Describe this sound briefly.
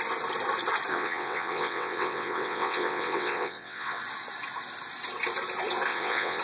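Kitchen sink faucet running water steadily into the sink.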